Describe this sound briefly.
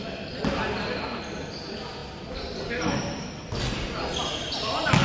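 Basketball bouncing on a hardwood gym floor during play, with players' voices calling out, echoing in a large hall.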